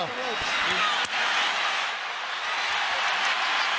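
Boxing arena crowd noise, an even roar of many voices, with a single sharp knock about a second in.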